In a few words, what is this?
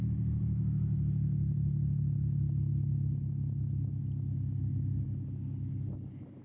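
ferry engine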